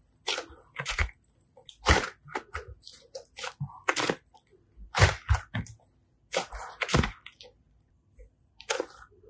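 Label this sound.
slime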